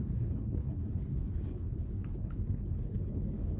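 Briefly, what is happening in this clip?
Car driving along a road: a steady low rumble of engine and tyre noise.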